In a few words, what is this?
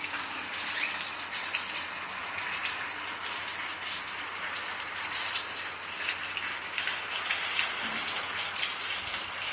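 rain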